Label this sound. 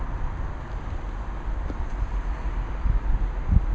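wind noise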